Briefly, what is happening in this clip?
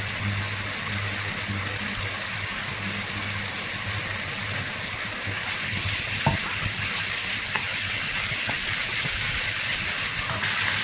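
Diced chicken sizzling and bubbling in its own juices in a wok, a steady hiss with a few light taps of a wooden spatula.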